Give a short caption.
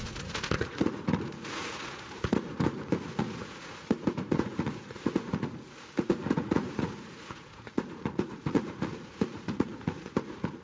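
Aerial fireworks display.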